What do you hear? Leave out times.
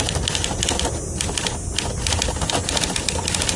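Torpedo 18B manual typewriter being typed on fast: a dense run of sharp keystroke and typebar clacks.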